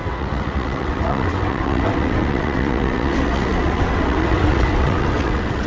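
Street ambience: a steady low rumble of traffic with indistinct voices.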